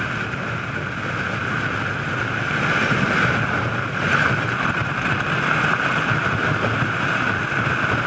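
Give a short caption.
Low, steady drone of the jump plane's engines heard inside the cabin.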